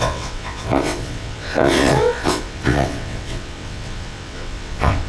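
Kitchen knife knocking and scraping on a wooden cutting board: a handful of scattered short knocks, the loudest near the end.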